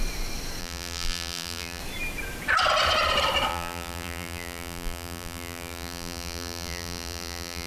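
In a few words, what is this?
wild turkey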